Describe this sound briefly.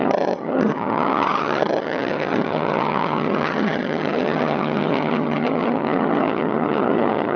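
Military fighter jet's engine roar, loud and sustained, swelling and fading as the jet flies past.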